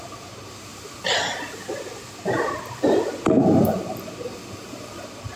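Swallowing from a small bottle, then a sharp knock about halfway through, the loudest sound here, as the bottle is set down on the table.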